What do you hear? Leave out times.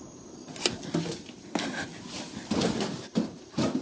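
Knocks and scrapes of wooden furniture being moved in a room.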